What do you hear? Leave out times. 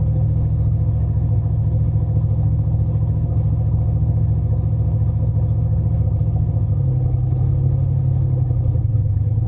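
Engine of a 1953 Chevrolet Bel Air drag car, heard loud from inside the cabin while the car drives slowly. The engine note shifts a few times as the throttle changes.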